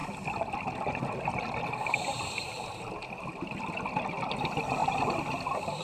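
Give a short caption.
Scuba diver breathing through a regulator underwater.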